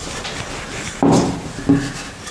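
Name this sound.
rolling pin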